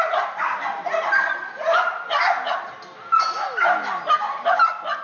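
Dog barking repeatedly in quick succession, several sharp barks a second.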